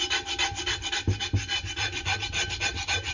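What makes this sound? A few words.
pot scraping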